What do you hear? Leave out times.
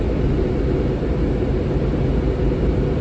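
Steady drone of a 2022 New Flyer XD40 transit bus's Cummins L9 diesel engine and drivetrain, heard from inside the passenger cabin, with an even low hum that does not change.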